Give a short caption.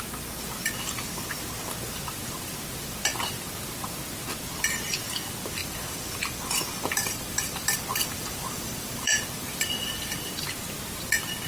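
A person chewing a meal of fish sticks and pasta, with a fork clinking against the plate now and then.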